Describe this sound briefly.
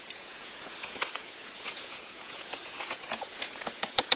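Dry leaves crackling and rustling in scattered clicks.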